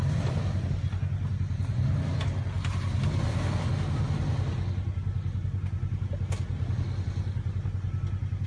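Jeep Grand Cherokee engine running steadily at low revs while crawling slowly over rocks, with a few sharp knocks and clicks scattered through.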